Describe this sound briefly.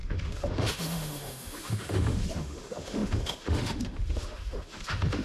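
Water lapping and slapping irregularly against the hull of a drifting boat.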